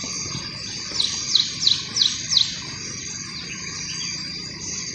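Red-whiskered bulbul calling a quick run of five short descending notes, about three a second, a second or so in, over a steady high insect whine.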